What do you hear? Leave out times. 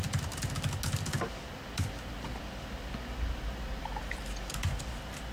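Typing on a computer keyboard.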